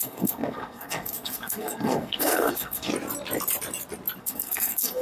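Close-up eating sounds of people eating rice with their fingers: chewing, lip smacks and small clicks, with one short, louder sound about two and a half seconds in.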